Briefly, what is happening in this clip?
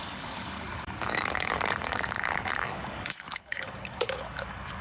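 Glass breaking and shards clinking.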